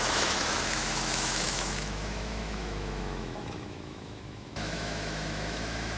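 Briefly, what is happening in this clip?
A car's engine running at low speed as its tyre rolls over things on asphalt.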